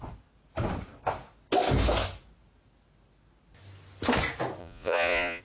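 A few short knocks and thumps in the first couple of seconds and a sharper hit about four seconds in, followed by two short pitched sounds that rise and fall near the end.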